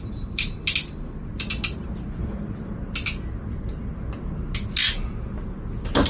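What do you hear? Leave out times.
Irregular sharp clicks and snaps of a hand wire stripper-crimper and wire being worked.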